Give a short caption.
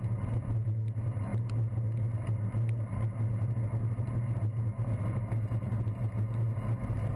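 Loud, steady low rumble of wind and road vibration picked up by a handlebar-mounted GoPro Hero 2 while cycling on wet streets, with no break.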